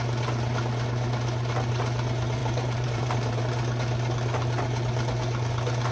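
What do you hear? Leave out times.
Kenmore 158.17740 zigzag sewing machine running at a steady speed, with a steady motor hum, stitching a cam-driven decorative fish-shaped pattern set to a wider stitch width.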